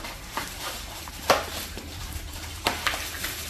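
Cardboard gift box being opened and tissue paper rustling, with a few short sharp clicks, the loudest a little under one and a half seconds in.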